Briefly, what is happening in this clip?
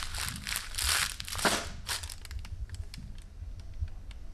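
Food-preparation handling noises.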